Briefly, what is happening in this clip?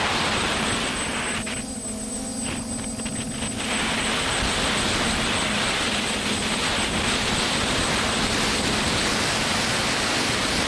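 DJI Flamewheel F550 hexacopter's six motors and propellers running steadily in flight, a droning hum under a loud rushing noise, heard from the camera mounted on the craft.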